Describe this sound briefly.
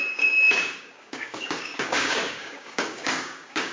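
Quick, uneven series of thuds and slaps.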